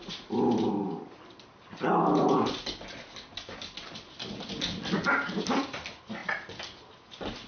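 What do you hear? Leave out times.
Havanese puppies playing, yipping and whining.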